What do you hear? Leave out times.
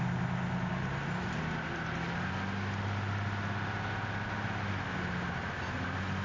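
Pierce fire engine's Detroit Diesel engine running under way, heard from inside the cab, with road and cab noise.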